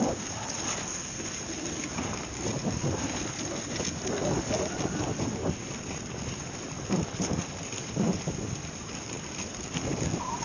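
Dog sled running along a snowy trail: a steady hiss and rumble of the sled's runners sliding over the snow.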